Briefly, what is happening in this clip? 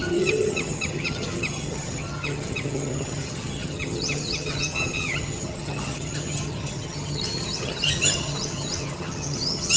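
Several birds chirping and calling, with many short high chirps in quick series throughout.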